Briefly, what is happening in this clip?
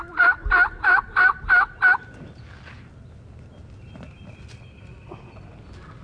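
Turkey calling.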